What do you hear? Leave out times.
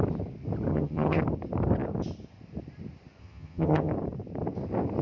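Gusty wind noise on the microphone, a rough low rumble that swells and drops.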